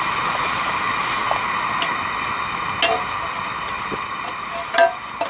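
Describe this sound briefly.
A fork or spoon clinking and scraping against a metal camp plate.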